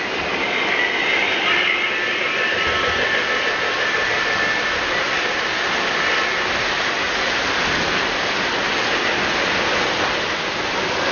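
O-gauge three-rail model freight trains running past on the layout's tracks: a steady rolling noise of metal wheels on the rails, with faint high steady tones early on.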